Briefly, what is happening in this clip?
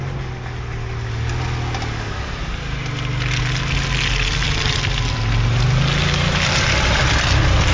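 Lada Niva 4x4's 1.7-litre four-cylinder petrol engine running under load, its revs rising and falling as it drives through wet mud and slush, with tyres hissing through the slush.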